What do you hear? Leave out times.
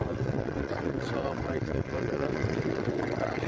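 Wind buffeting the microphone on a moving motorbike, over a steady rumble of engine and road.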